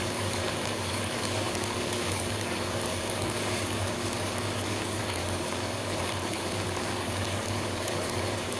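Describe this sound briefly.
Chopped ridge gourd, onion and tomato cooking in a nonstick wok, giving a steady simmering hiss as the vegetables stew in the juice they have released.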